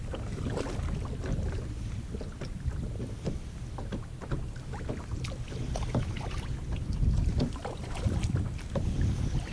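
Wind buffeting the microphone in a steady low rumble, with short splashes of a kayak paddle dipping into choppy water.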